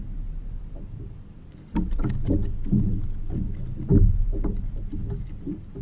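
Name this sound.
fish unhooking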